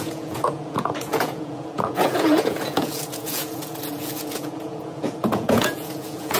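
Cardboard cartons being pulled and slid around in a shipping box, with rustling and scraping and irregular knocks as the garden cart's steel brackets are handled; one louder clunk a little before the end.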